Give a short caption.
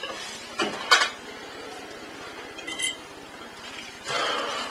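Forks and knives clinking against plates and glasses during a meal.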